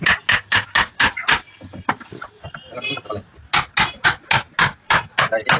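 Hammer blows in quick succession, about four a second, in two runs with a pause of about two seconds between them.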